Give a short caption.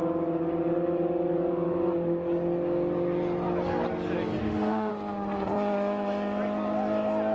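Engines of several race cars circulating together on a circuit, a continuous mix of engine notes whose pitches slowly rise and fall as the cars pass.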